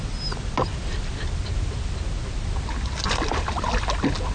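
A dog splashing at the rocky edge of a lake, with a single sharp splash just under a second in and a run of short splashes about three seconds in, over a steady low rumble.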